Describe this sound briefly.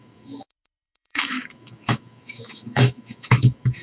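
Trading cards handled by hand: a scattering of soft flicks, slides and clicks as cards are moved against each other.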